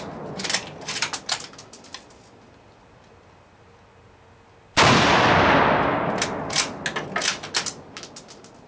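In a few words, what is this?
rifle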